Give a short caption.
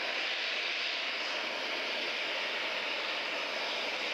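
Airliner engines running steadily: an even hiss and whine with faint steady tones beneath it, holding the same level throughout.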